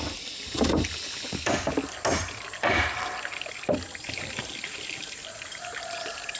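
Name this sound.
hammer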